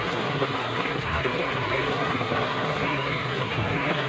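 Steady rush and slosh of water as swimmers wade and splash through a shallow spring-fed pool.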